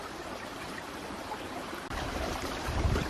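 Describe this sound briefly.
Shallow stream running over rocks, a steady rush of water with a few sharp clicks.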